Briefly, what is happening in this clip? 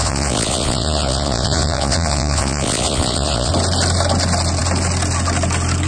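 Fiat 45-66 diesel tractor running steadily while spreading manure: a steady low engine drone under a broad rushing noise.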